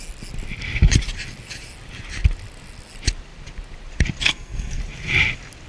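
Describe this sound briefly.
Irregular sharp clicks and knocks, about seven spread over the stretch, with a few short rattling bursts, from fishing tackle being handled while a fish is on the line.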